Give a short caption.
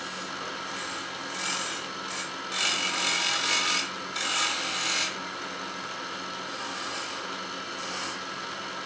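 Hand-held chisel cutting a spinning wooden spindle on a wood lathe.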